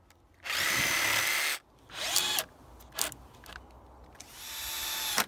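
Power tools working pallet wood, a Bosch jigsaw and a cordless drill, running in short bursts with pauses between. There is a steady run of about a second, a brief spin up and down, and a longer run near the end that grows louder.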